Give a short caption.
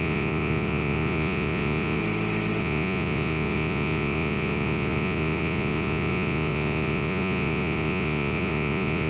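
A machine running steadily: a constant, unvarying hum with a hiss over it.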